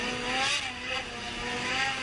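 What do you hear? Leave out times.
Snowmobile engine held at high revs while the sled skims across open water.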